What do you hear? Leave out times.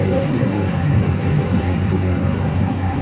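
Hyd-Mech H-16A horizontal band saw running through a cut in its automatic cycle: a steady machine whine with two held tones over a mechanical hum.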